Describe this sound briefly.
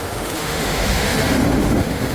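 JCB 3DX backhoe loader's diesel engine running as the machine drives along a road.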